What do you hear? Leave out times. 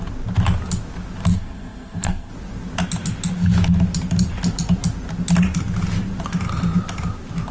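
Computer keyboard keys pressed at an irregular pace, each press a sharp click with a dull thud, sometimes several in quick succession.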